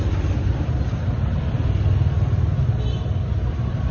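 Steady low rumble of street traffic, with no sharp knocks or clear engine pitch standing out.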